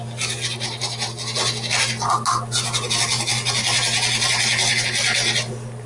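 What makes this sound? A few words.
toothbrush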